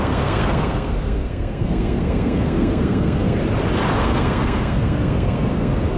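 Shallow surf washing in and out, with a fresh surge of foaming wash about three and a half seconds in. Wind buffets the microphone with a low rumble throughout.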